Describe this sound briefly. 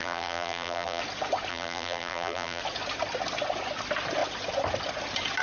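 Water running steadily from a bamboo pipe and splashing onto the wet surface below.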